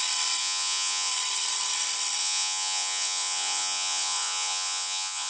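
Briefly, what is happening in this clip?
Wood lathe spinning a large oak crotch blank while a gouge cuts into it: a steady hissing cut over the machine's running noise.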